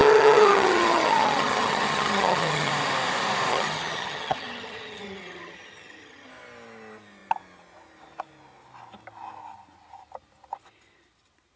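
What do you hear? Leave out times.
Router in a router table starting and spinning up to a steady high whine, with a shop vacuum on the dust hose running alongside.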